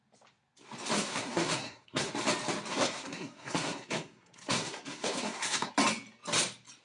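Off-camera rummaging for a magnet: objects clattering and being shoved around in several loud bursts with short gaps.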